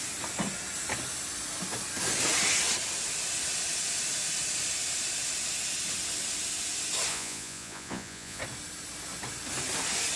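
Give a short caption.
Industrial plastics-forming machinery running.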